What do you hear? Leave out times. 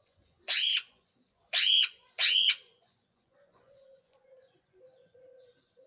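Caged parakeets screeching: about eight short, sharp calls in groups of two or three, with pauses between the groups.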